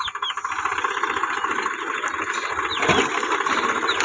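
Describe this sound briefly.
Swaraj 744 tractor's three-cylinder diesel engine running under load as it pulls a mounted reversible plough through dry soil, heard at some distance and varying in loudness.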